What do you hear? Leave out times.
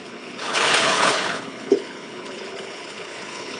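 Model railway locomotive running along the track: the whirring whine of its small electric motor with the rattle of the train, the pitch rising and falling.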